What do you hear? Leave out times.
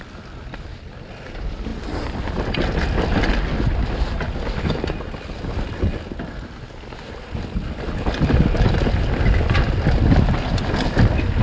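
Mountain bike riding down a dirt singletrack: tyres rumbling over dirt and roots and the bike rattling, under wind buffeting the microphone.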